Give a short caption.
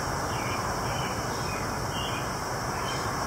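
Honeybees buzzing around an open hive, a steady hum.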